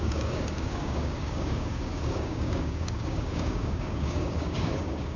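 Close mouth sounds of someone eating smoked mackerel with her fingers: scattered small wet clicks and smacks. Under them is a steady rushing background noise with a low rumble.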